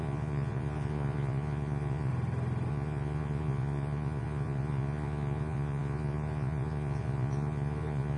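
A steady, unchanging low hum.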